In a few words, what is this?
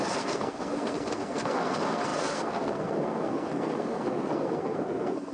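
roller skates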